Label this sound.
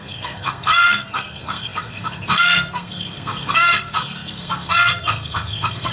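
chicken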